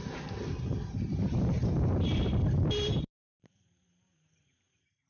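Motorbike engine running, with wind rushing over the microphone as it rides, growing louder about one and a half seconds in, and a short horn beep near the end. The sound then cuts off suddenly to a faint, steady, high insect buzz.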